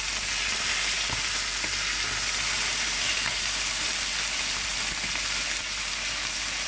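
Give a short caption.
Chicken pieces in olive oil frying in a nonstick pan: a steady sizzle, with a few light clicks of a fork against the pan as the pieces are turned.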